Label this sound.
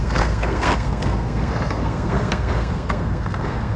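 paper bag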